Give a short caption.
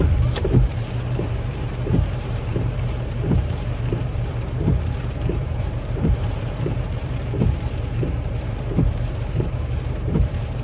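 A car engine idling, heard from inside the cabin.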